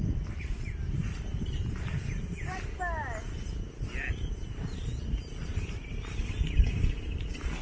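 Wind buffeting the camera microphone, an uneven low rumble throughout. A brief, faint pitched call comes through about two and a half seconds in.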